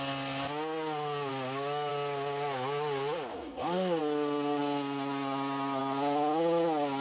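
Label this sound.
chainsaw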